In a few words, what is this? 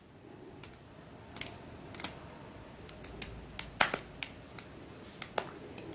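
puzzle cube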